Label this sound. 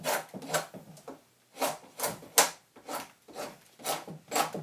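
drawknife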